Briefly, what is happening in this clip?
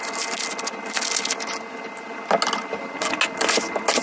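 Kitchen knife slicing garlic cloves and an onion on a plastic cutting board.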